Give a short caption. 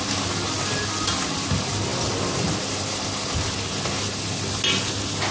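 Wild boar sausage slices with onion and leek sizzling steadily in a stainless steel pot while white wine cooks off, stirred with a spatula.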